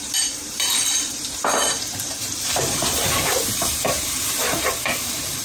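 Chopped onion going into hot oil in a steel pot: a spoon clinks against the bowl a few times, there is a short loud hiss about one and a half seconds in, then steady sizzling with a spatula scraping and stirring the frying onion.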